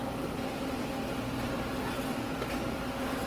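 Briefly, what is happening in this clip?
Steady whir of the air blower that drives a ball-lifting tube exhibit.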